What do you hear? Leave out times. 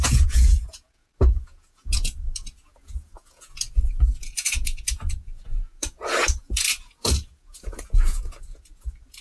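Shrink-wrap being cut and torn off a sealed box of Panini Obsidian basketball cards: short crackling, scraping and tearing bursts of plastic film.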